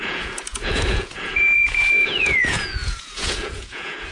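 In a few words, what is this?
dog beeper collar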